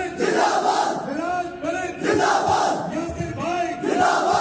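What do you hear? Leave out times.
Large crowd of men shouting together, loud and continuous, rising and falling in repeated surges.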